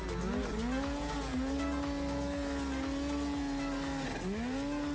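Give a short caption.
Polaris snowmobile's two-stroke engine revving hard through deep powder.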